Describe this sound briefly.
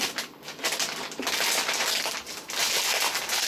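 Hard pretzels being crunched while chewed.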